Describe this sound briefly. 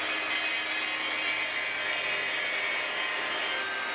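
A workshop machine motor running steadily: an even whirring hiss with a faint steady hum, holding at the same level throughout.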